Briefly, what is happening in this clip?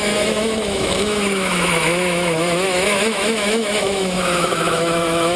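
Shifter kart's two-stroke engine running hard at high revs, its pitch repeatedly climbing and dropping, with a few deeper dips.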